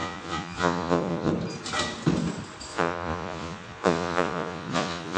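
Butcher's cleaver chopping rohu fish pieces on a wooden chopping block: a series of sharp, irregularly spaced chops, about one or two a second.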